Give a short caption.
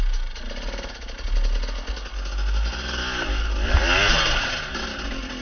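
Enduro dirt bike engine revving in uneven bursts as it climbs over rocks and roots, its pitch rising and falling.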